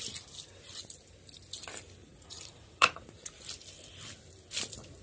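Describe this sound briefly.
Hand rubbing and washing a wet, grooved grinding stone (sil), gritty scrubbing with small splashes of water.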